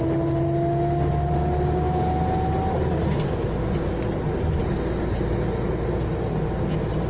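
Mercedes-Benz O 550 Integro bus under way: its diesel engine running with the whine of its ZF Ecomat five-speed automatic gearbox rising slowly in pitch as it accelerates. About three seconds in the whine breaks off and the engine runs on steadily.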